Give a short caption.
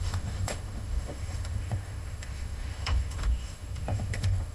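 Light, irregular clicks and taps as the small ignition coil-pack bolts are handled and started by hand, over a steady low rumble.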